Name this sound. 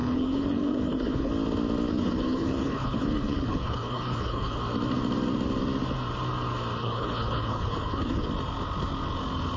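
dirt bike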